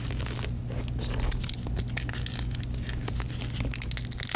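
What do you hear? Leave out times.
Gym chalk blocks being crushed and crumbled by hand into a heap of powder and broken pieces.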